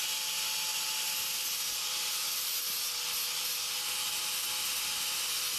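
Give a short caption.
Handheld electric angle grinder with an abrasive sanding disc grinding a wooden shovel handle: a steady motor whine under the hiss of the disc on the wood.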